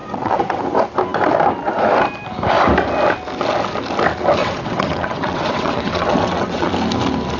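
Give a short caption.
Thin clear plastic bag crinkling and crackling as it is slit with a utility knife and pulled open by hand, a dense run of small crackles throughout.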